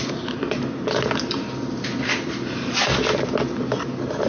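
Handling noise: a few soft, scattered clicks and light rustles, with a somewhat louder click about three seconds in.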